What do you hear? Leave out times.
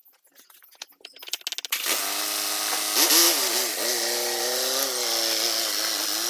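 Light clicks and taps of metal parts being handled.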